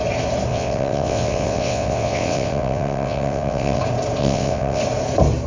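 Water running steadily from a tap into a sink, cut off about five seconds in with a knock.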